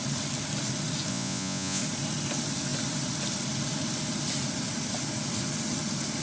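Cubed raw chicken breast and minced garlic sizzling steadily in hot oil in a non-stick frying pan, being seared, while a wooden spatula stirs and turns the pieces.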